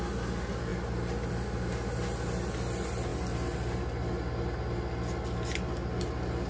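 A 1/24 scale vintage midget racer slot car running laps on a plastic slot-car track: the steady buzz of its small electric motor and gears with the car rattling in the slot, and a few light clicks about five to six seconds in.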